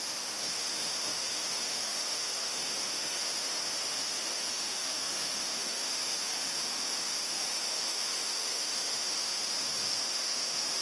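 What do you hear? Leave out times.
Waterfall running: a steady, even rush of falling and churning water.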